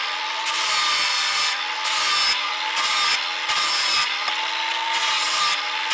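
A cordless angle grinder with a flap disc grinds the steel cutting edge of a lawn mower blade to sharpen it and take out the nicks. The motor whines steadily under the grinding hiss, and the hiss breaks off briefly about once a second, pass after pass.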